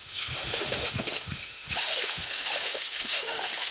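Irregular splashing and sloshing of shallow, muddy creek water as hands and a drag net are worked through it among mud and weeds.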